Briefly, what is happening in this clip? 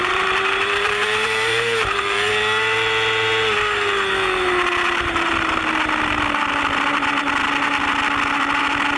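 Yamaha YZF-R6 inline-four engine running hard at high revs, heard from a camera mounted on the bike.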